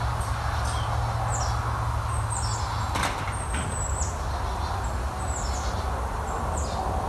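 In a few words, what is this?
rifle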